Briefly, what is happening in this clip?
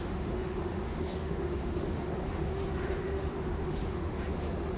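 Outdoor garden ambience: a steady low hum with short, scattered high chirps throughout.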